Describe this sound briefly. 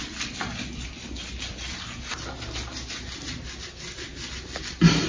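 Hands scrubbing soapy lather into a baby monkey's wet fur, a soft continuous rubbing.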